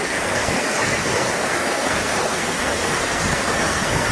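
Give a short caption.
Water pouring over Athirapally Falls: a large waterfall's steady, even rush.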